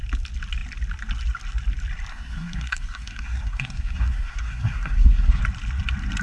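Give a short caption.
Water surging and sloshing in choppy shallows, heard underwater through a camera housing as a muffled, uneven low rumble, with scattered faint clicks.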